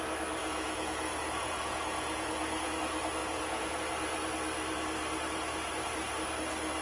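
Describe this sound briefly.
Small Chinese mini metal lathe running steadily, its motor and spindle giving a constant hum with a high whine, while a centre drill in the tailstock is fed into the steel workpiece to spot the hole before a 19 mm drill.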